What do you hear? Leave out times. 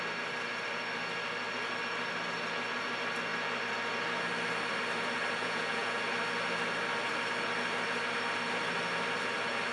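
Grizzly G4003G gear-head metal lathe starting up and running steadily, its headstock gears whining.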